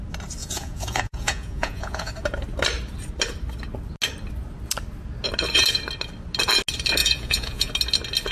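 Parts of a landscape path light clicking and clinking as its shade and top cap are fitted back together by hand, in scattered light knocks. Two short scraping sounds come about five and a half and six and a half seconds in.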